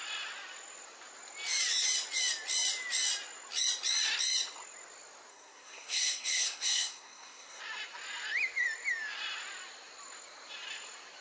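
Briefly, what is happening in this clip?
Wild birds singing and calling.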